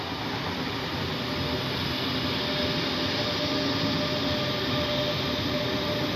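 Deutsche Bahn Class 425-type electric multiple unit pulling into the platform and braking to a stop, with running noise from its wheels on the rails. A thin steady whine from the train's drive sits over the noise in the second half.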